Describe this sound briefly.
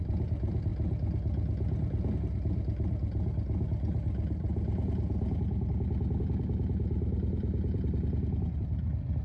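2009 Harley-Davidson Dyna Super Glide Custom's S&S 107-cubic-inch V-twin running loud through a Vance & Hines 2-into-1 exhaust with a steady, rapid throb.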